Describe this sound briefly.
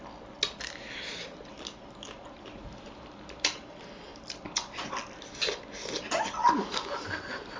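People biting, sucking and chewing chocolate-coated ice-cream bars and kulfi on sticks: scattered sharp clicks and mouth sounds.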